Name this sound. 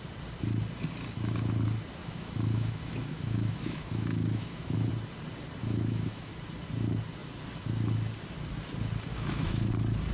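cat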